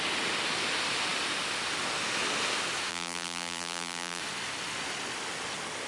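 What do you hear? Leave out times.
Ocean surf.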